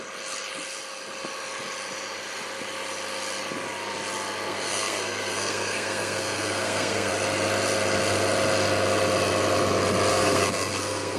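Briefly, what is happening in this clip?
New Holland T7060 tractor's six-cylinder diesel engine working under load as it pulls a slurry tanker and soil injector across the field, growing steadily louder as it comes closer. A steady whine runs over the engine note.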